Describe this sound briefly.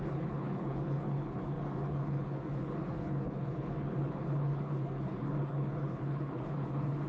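Ship's machinery running: a loud, steady engine drone with a deep hum and a stack of overtones that holds unchanged throughout.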